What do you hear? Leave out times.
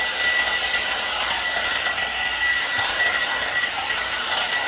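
Hot-air dryer brush (blower brush) running.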